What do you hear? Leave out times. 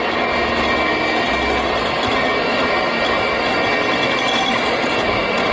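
Moulinex electric hand mixer running steadily, its beaters whipping mascarpone, powdered sugar and cream into a thick cream.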